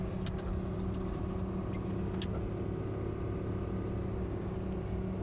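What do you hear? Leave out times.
Prinoth snowcat's diesel engine running steadily as the machine drives through snow, heard from inside the cab: a dense low drone with a steady hum over it and a few light clicks now and then.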